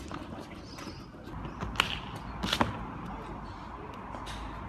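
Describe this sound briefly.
A parkour kong precision landing.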